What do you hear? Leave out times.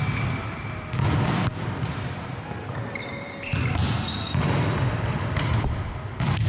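Volleyballs being hit and bouncing on a sports-hall floor: many irregular slaps and thuds ringing around the large hall, with a few short high squeaks in between.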